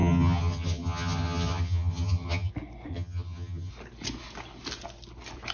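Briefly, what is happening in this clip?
Eating sounds close to the microphone: a man chewing a burrito, with faint clicks and wrapper crinkles.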